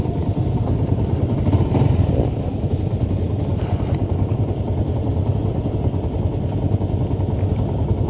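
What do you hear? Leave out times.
Yamaha Sniper 150's single-cylinder engine running steadily at low revs, without revving.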